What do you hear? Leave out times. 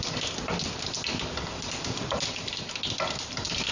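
Hot ghee and oil sizzling and spitting in a stainless steel pan with tempering spices (mustard seeds, cumin, asafoetida and turmeric), stirred with a wooden spatula.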